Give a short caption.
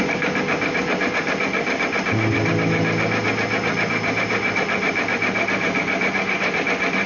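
Milling machine with an end mill cutting a solid aluminium block.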